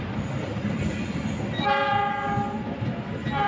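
Passenger train carriages rolling past close by with a steady rumble and wheel clatter on the rails. A train horn sounds two steady blasts of about a second each, the first about one and a half seconds in and the second near the end.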